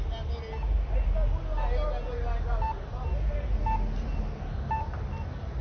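Busy city street at night: a low rumble of slow, heavy car traffic, with passers-by talking in the first half. A short beep repeats about once a second.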